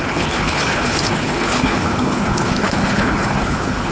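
Small clicks and scrapes of a plastic stick digging lip balm out of its tube, over a steady background hum.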